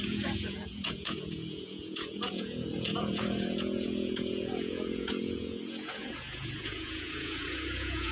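A hand hoe chopping and scraping into loose, clumpy soil while porang tubers are dug out: a series of sharp, irregular strikes over a steady low hum.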